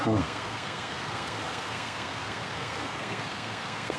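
A brief spoken "huh?" at the start, then a steady, faint, even hiss of outdoor background noise with no distinct events.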